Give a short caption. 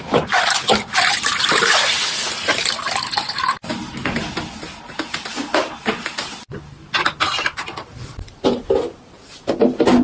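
Household cleaning sounds: water sloshing and dripping, and a flat mop wiping a wet tiled floor, broken by short knocks and squirts.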